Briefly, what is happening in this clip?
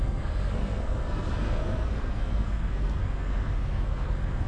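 A car driving slowly over a snow-covered street: a steady low rumble of engine and tyres on packed snow.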